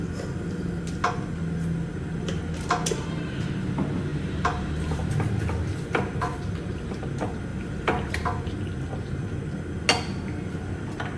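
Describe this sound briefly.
Scattered light clicks and clinks of dishes and utensils being handled, irregularly spaced.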